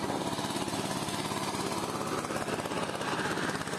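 An engine running with a rapid, steady clatter.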